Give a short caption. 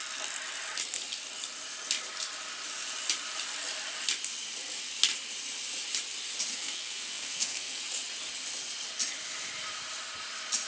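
Glass marbles rattling down a homemade marble run and clicking against one another, sharp clicks scattered throughout, some in quick clusters, over a steady rolling hiss.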